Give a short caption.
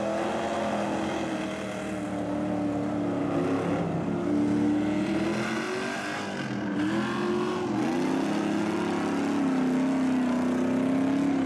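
Mud bog trucks' big engines revving hard under full throttle.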